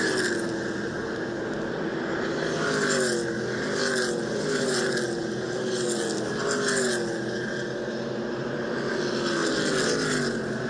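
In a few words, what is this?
race car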